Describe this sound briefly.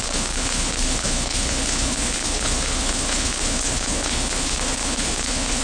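Steady static hiss with a fine, even crackle over a low hum: an open audio channel carrying no voice, level throughout.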